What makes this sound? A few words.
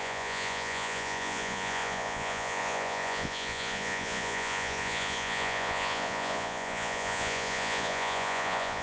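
freight train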